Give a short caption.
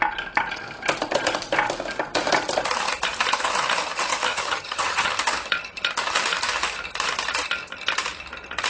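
Glass marbles rolling and rattling down grooved wooden wave-slope tracks, with continual clicks as they knock against each other and the wood.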